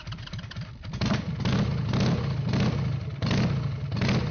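Harley-Davidson bobber's V-twin engine running just after starting, then revved in a series of quick throttle blips, about two a second, from about a second in.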